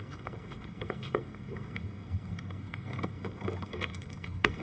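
Small plastic clicks and rattles as a towing mirror's glass and its plastic backing plate are handled while the heated-mirror wire connector is plugged in, with one sharper click a little after four and a half seconds.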